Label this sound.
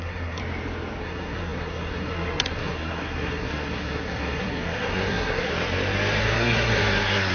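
vehicle engine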